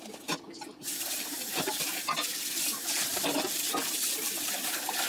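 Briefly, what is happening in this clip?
Washing up at a small stainless-steel kitchen sink.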